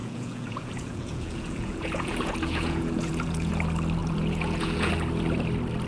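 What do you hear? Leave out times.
Flood water lapping and trickling, with small irregular splashes, over a low steady drone of held tones; it grows gradually louder.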